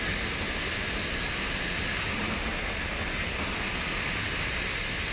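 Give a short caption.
Steady wind rush over the onboard microphone of a 2008 Honda CBR1000RR sportbike at high speed, with its inline-four engine running underneath.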